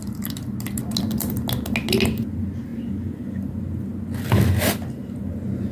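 Thick yogurt poured into an earthenware bowl of spices: faint soft, wet plops and small clicks during the first couple of seconds, then a brief rustle about four and a half seconds in.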